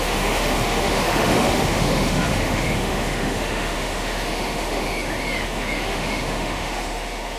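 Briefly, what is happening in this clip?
Ocean waves and surf washing steadily.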